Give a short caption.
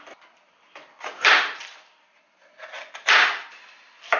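Chef's knife slicing through a yellow bell pepper, partly frozen, and striking the chopping board: about seven separate strokes at an uneven pace.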